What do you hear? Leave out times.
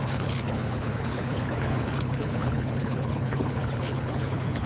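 Motor of a coach launch running steadily with a low hum over water noise.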